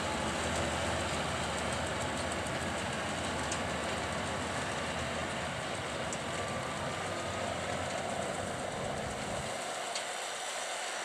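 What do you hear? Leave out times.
John Deere tractor engine running steadily as it pulls a John Deere 592 round baler through the hay.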